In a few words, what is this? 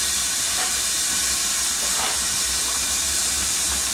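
steam locomotive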